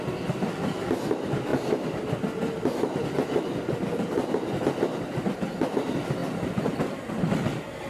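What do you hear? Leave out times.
Tokyo Metro 2000 series train pulling out, its wheels clattering in rapid clicks over rail joints and points.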